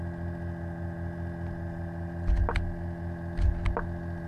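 A few short, sharp computer clicks, about two and a half seconds in and again near four seconds, as the chess moves are stepped forward on screen. Under them runs a steady low hum.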